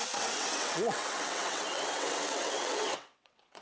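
Makita MUC101D 18V cordless handy chainsaw cutting into a 2x4 board: a steady motor whine with the chain rasping through wood, the pitch sagging as the chain bites about a second in. The saw cuts off suddenly about three seconds in, stopping mid-cut, which the owner puts down to too much load.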